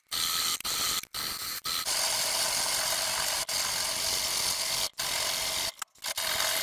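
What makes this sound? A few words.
metal file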